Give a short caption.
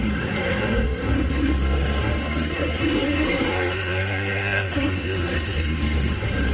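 Pro late model race car's V8 engine at racing speed, lap after lap.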